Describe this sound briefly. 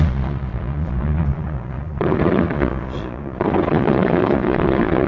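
Fireworks display.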